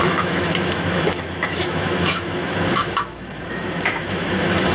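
Minced garlic sizzling in hot oil in a wok, with several sharp clicks of the utensil tapping the bowl and wok as the garlic is scraped in.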